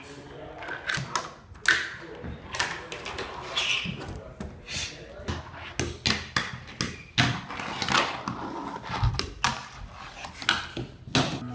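Fingerboard being flicked across wooden ramps and a table: a run of sharp, irregular clacks as the small board pops, lands and knocks on the wood, between short rolling and scraping sounds of its wheels and deck.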